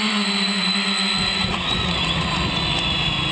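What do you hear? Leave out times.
3DR Iris+ quadcopter's four brushless motors and propellers whining in several steady tones.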